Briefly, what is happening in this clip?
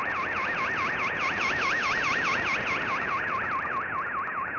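Digital-mode picture signal from a shortwave broadcast, heard through an Icom IC-R8600 receiver.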